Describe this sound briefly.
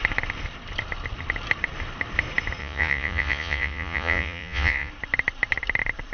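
GT Force X Expert mountain bike rolling fast over a dirt and gravel trail: a steady rapid rattling tick from the bike, low tyre rumble, and a few sharp knocks as it hits bumps.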